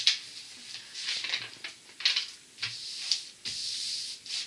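Hands rubbing and pressing down the protective paper sheet on a diamond painting canvas, making a series of short paper rustles as it is smoothed flat.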